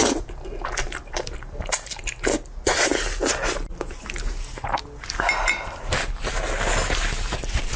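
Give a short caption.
Close-miked eating sounds: wet chewing and lip smacking with crisp little clicks, and several longer noisy slurps of spicy instant noodles.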